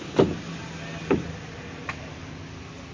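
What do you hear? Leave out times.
Small motorcycle riding past.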